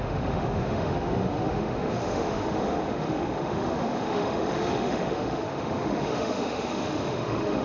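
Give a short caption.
SEPTA Broad Street Line subway train (Kawasaki B-IV cars) pulling into the station and braking to a stop, with a loud, continuous rumble of wheels on rail.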